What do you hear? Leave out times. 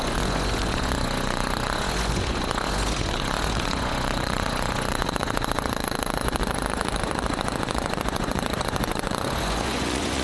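A nitro glow engine on a 120-size model sport plane runs steadily, heard from just behind its spinning propeller.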